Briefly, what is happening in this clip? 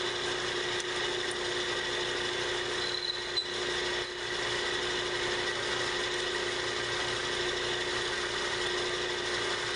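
Milling machine spindle running with a steady whine while a center-cutting end mill plunges into a metal plate in small pecks, lubricated with cutting fluid.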